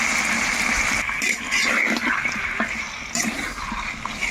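Chicken pieces sizzling in hot oil and spice paste in a metal kadai, with a metal spatula clacking and scraping against the pan as it stirs them, a few sharp knocks from about one and a half seconds in.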